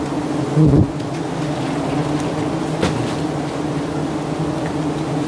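A dense swarm of giant honey bees buzzing in a steady, low drone, the colony stirred up by smoke around its open comb. A dull knock about half a second in and a sharp click about halfway through.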